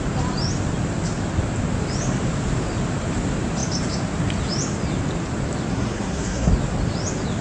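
A bird repeats a short, high chirp roughly once a second over a steady low background rumble. A brief low thump comes about six and a half seconds in.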